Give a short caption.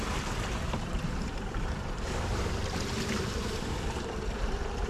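Honda 150 outboard motor running slowly in gear, a steady low hum under wind buffeting the microphone and choppy water around the boat.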